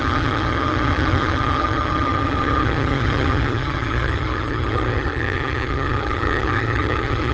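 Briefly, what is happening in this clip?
Go-kart engine heard from onboard, running at high revs.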